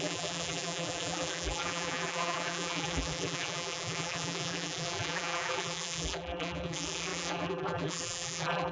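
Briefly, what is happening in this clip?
Self-shielded flux-core arc welding with 5/64-inch Lincoln NR-305 wire on a structural column splice.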